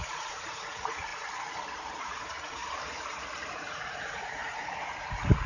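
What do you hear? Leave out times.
Garden fountain jets spraying and splashing into a pool, a steady hiss of falling water.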